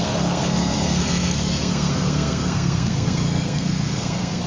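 A motor running steadily, a continuous low hum over a background of even noise.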